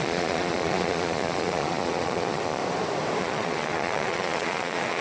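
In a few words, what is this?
surf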